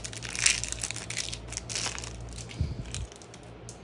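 Crinkling and crackling of a card pack's plastic wrapper being torn open by hand, busiest in the first two seconds and dying away after about three.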